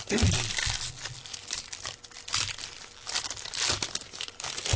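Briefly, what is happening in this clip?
Foil and plastic wrappers of trading-card packs being torn open and crumpled.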